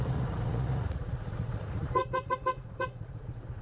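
Small motorcycle engine running, easing off about a second in. From about two seconds in, the motorcycle's horn sounds in a quick string of four short beeps, then once more.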